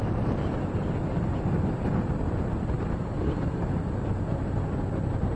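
Honda CB300 motorcycle's single-cylinder engine running steadily as the bike rides along, mixed with steady road and wind noise.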